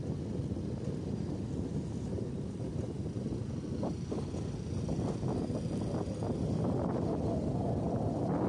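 Low, steady rumble of wind buffeting the microphone while moving along the road, growing louder near the end.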